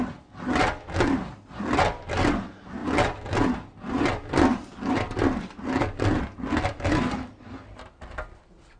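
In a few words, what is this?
English wheel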